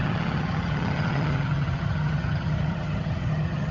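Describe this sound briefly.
John Deere 435 tractor's two-cylinder GM 2-53 two-stroke diesel engine running steadily at a low, even speed as the tractor drives slowly across the grass.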